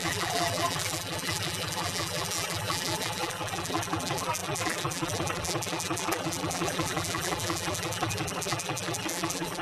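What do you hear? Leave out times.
Rapid, unbroken run of hammer blows on a handled top tool set on a steel bar, metal on metal, with a steady machine-like hum beneath.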